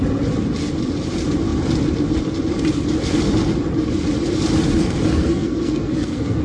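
Hurricane wind gusting and heavy rain beating on a car, heard from inside the cabin over the car's engine idling as a low, steady hum.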